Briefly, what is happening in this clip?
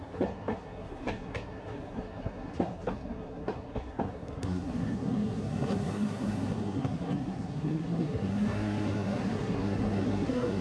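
Metre-gauge diesel railcar of the Chemins de Fer de Provence running on jointed track, its wheels clicking over the rail joints.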